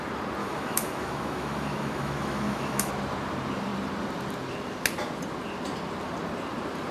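Three sharp clicks, evenly two seconds apart, over a steady hum with a low drone.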